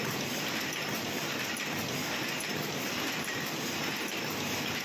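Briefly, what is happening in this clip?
High-speed paper cup forming machine running at full speed, a steady, dense mechanical clatter with no pauses.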